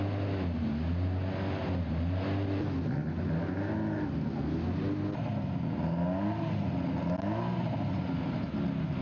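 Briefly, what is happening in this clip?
Historic racing car engine being revved in short blips.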